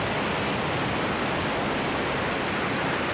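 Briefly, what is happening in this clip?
Steady, loud rush of air over a biplane's wing in flight, buffeting the microphone, with the aircraft's engine and propeller lost in the noise.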